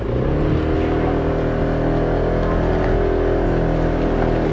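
Scooter motor starting to drive and running at a steady pitch, then cutting off near the end.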